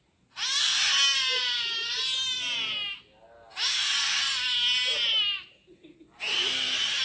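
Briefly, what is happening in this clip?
Kitten crying in long, drawn-out wailing meows, one after another with short breaks, the pitch wavering within each call. It is crying after an injection.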